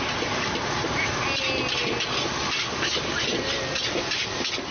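Metal spatula scraping and tossing fried rice in a large steel wok, many quick strokes against the pan over a steady frying hiss.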